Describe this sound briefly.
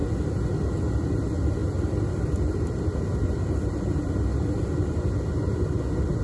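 Propane burner of a homemade foundry furnace firing steadily, a constant rushing noise as the furnace melts an aluminium charge.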